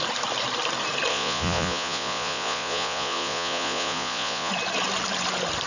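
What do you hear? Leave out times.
A small waterfall's thin stream of water running steadily down a rock face into a shallow rocky channel.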